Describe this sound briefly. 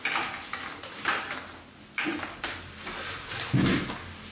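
Fiber rush (twisted paper cord) swishing and rustling as the strands and coil are pulled over, under and around a chair's seat rails in irregular strokes.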